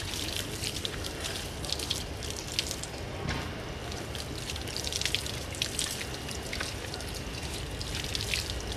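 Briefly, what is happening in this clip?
Water from a garden hose spraying onto a trailer wheel and splashing onto the dirt, an uneven hiss and spatter.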